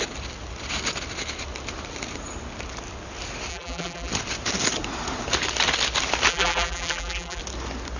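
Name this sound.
leaves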